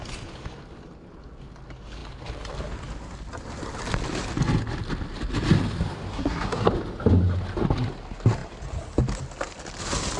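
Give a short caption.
Rummaging through cardboard boxes: cardboard rustling and scraping.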